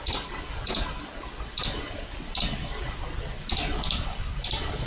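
Computer mouse button clicking, about seven short, sharp clicks spaced roughly half a second to a second apart, while a rectangle is drawn in CAD software.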